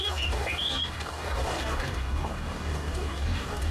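A bird calls four short whistled notes, rising and arching, in the first second, then stops. Water laps and trickles around the rocks, under a steady low rumble.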